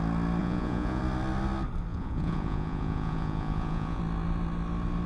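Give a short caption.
Yamaha RX135 two-stroke single-cylinder motorcycle engine running under way.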